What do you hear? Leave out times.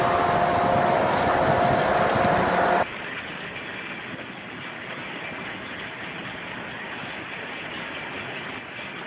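Freight train rolling past a level crossing, a steady rumble of wheels on rail.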